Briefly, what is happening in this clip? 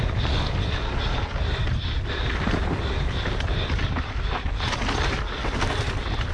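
Wind buffeting the microphone and the rattle of a Specialized Enduro mountain bike running fast down a rough dirt trail, with sharp knocks from hits over rocks and bumps.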